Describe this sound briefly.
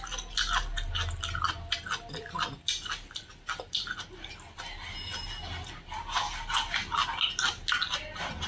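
Close-miked eating of chicken shawarma: chewing and biting, with many wet mouth clicks and some crunchy bites, irregular throughout.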